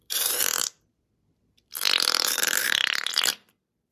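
Slime-filled rubber balloon squeezed through its freshly snipped tip: air and glossy slime sputter out of the opening in two bursts, a short one and then a longer fluttering one.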